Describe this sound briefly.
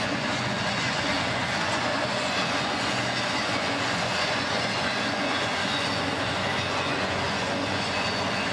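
BNSF intermodal freight cars loaded with highway trailers rolling past at close range: a steady, loud rumble of steel wheels running on the rails.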